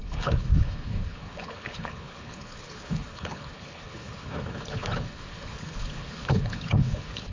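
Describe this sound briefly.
Double-bladed paddle dipping and pulling through calm river water beside a canoe, with splashes and drips.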